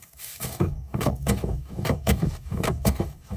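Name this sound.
brake pedal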